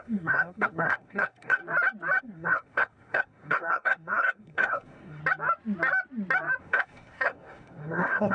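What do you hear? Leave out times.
Geese honking.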